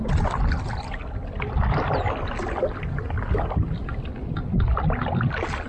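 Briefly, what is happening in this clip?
Double-bladed paddle strokes: blades dipping into the river on alternate sides of a canoe, making a string of splashes and drips.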